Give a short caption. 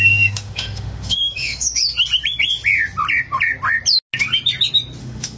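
White-rumped shama singing a long series of fast, varied phrases with short pauses between runs.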